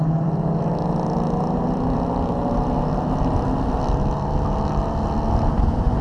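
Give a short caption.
Holden VF Commodore SV6 ute's 3.6-litre V6 under hard acceleration, its pitch climbing through the revs.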